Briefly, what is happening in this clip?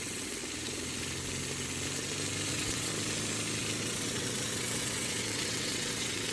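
Paper four-cylinder radial air engine running on compressed air from an air compressor.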